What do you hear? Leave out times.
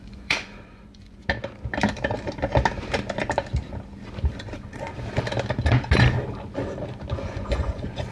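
Metal clicks and clinks as a euro cylinder lock is handled and clamped into a bench vise.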